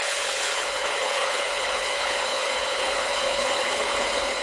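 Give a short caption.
End mill trochoidal-milling a titanium blisk on a CNC machining centre, over a steady hiss of through-tool liquid-nitrogen and MQL coolant and a steady whine.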